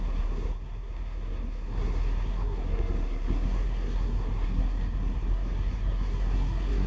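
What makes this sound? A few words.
motor grader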